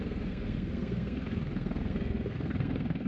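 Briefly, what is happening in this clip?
MV-22 Osprey tiltrotor in helicopter mode hovering close to the ground.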